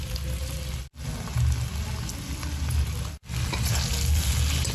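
Boiled potato pieces sizzling in hot mustard oil in a metal kadhai. From about three and a half seconds in, the sizzle grows louder and a metal spatula stirs and scrapes against the pan with sharp clicks.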